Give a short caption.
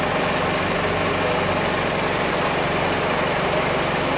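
A steady mechanical hum with a low drone.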